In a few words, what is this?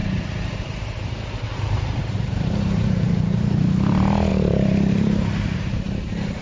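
motorcycle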